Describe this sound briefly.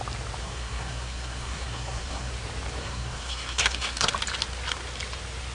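Thick fish and taro curry is poured from a metal cooking pot into a steel bowl.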